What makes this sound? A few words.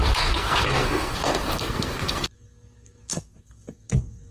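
cat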